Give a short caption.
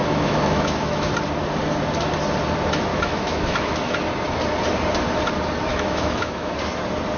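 Bus engine running and road noise heard from inside the moving bus, with frequent small rattles and clicks from the cabin.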